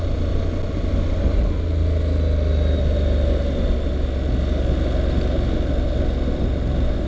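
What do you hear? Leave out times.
Honda NC750X's parallel-twin engine and road noise while riding at a steady speed, heard as a continuous low rumble.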